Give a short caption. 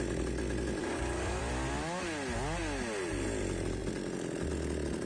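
Maestro 6500L two-stroke chainsaw running.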